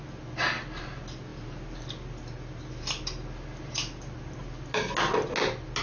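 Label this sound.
scissors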